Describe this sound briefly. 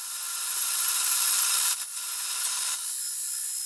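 Belt grinder grinding a thin steel plate by hand: a steady hissing grind that changes level as the piece is pressed and eased off.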